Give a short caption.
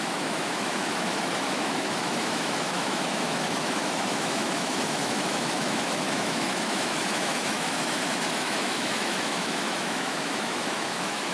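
Ocean surf: low waves breaking and washing up a flat sandy beach in a steady rush that swells and eases slowly.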